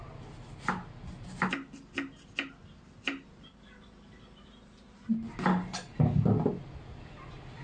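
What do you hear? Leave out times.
A chef's knife chopping a red onion on a wooden cutting board: scattered sharp knocks of the blade meeting the board.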